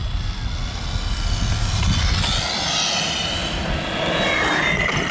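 Electric 1/10-scale RC cars' motors whining, the pitch rising and falling as the cars accelerate and slow across the asphalt, with a few sharp ticks near the end.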